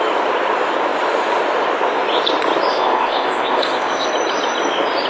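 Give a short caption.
Steady outdoor background hiss with scattered bird calls.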